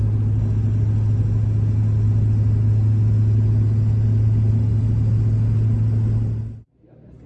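Cabin noise inside a moving vehicle at highway speed: a steady low engine drone with road and wind noise. It cuts off suddenly about six and a half seconds in, giving way to much quieter room ambience.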